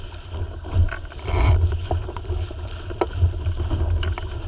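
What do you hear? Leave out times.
Tiwal 3 inflatable sailing dinghy under way: water splashing and lapping against the hull over a steady low wind rumble, with scattered knocks.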